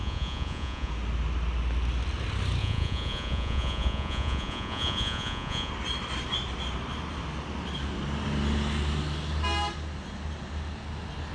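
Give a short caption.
Heavy road traffic.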